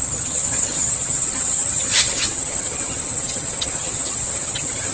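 Steady, high-pitched insect chorus droning without a break, with a couple of faint clicks about two seconds in.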